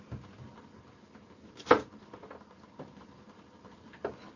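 Kitchen knife cutting a carrot on a wooden cutting board: a few separate knocks of the blade on the board, the sharpest about two seconds in.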